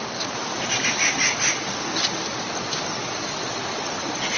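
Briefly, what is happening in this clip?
Insects trilling.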